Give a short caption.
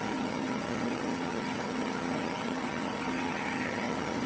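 Steady electrical hum over a constant hiss, with no other event.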